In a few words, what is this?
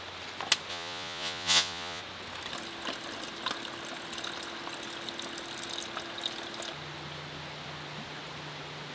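water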